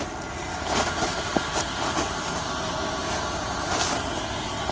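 Footsteps crunching through dry grass and dead leaves, with a few sharper rustles of brush about 1, 2 and 4 seconds in, over a steady background rumble.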